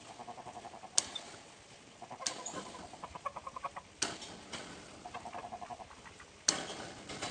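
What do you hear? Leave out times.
Hand-tool work on a wire fence.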